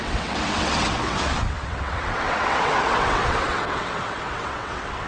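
A car passing on the street, its tyre and engine noise swelling to a peak about two and a half seconds in and then fading, with wind rumbling on the camcorder microphone.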